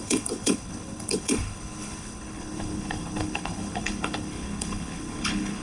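Typing on a computer keyboard: four loud, sharp key clicks in the first second and a half, then a run of lighter, quicker keystrokes.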